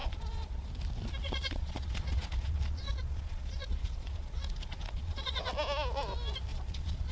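Goats bleating: several quavering bleats, the longest about five seconds in. A kid separated from its mother is calling for her.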